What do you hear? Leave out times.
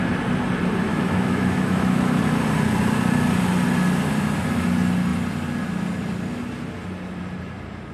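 CrossCountry Class 220 Voyager diesel multiple unit departing, its underfloor Cummins diesel engines working under power as it draws away.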